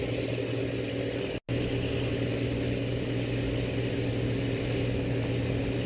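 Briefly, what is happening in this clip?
A boat's engine droning steadily, with the rush of its churning wake.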